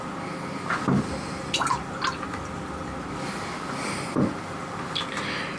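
Paintbrush dipped and rinsed in a jar of water: two sharp plinks about three seconds apart, each dropping quickly in pitch, with a few faint taps between them.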